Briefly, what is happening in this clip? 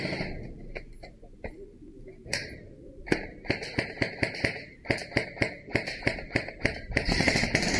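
Airsoft guns firing.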